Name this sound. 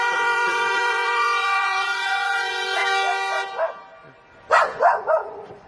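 car horn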